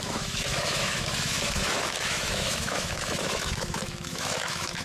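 Wet, gritty sand being scooped and scraped by hand out of a plastic toy dump truck's bed, in irregular crunching, squelching scrapes, loudest about one and a half seconds in.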